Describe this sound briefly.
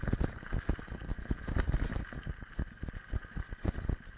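Mountain bike riding over a loose gravel road: tyres crunching and the bike and camera rattling constantly over the stones, with wind buffeting the microphone.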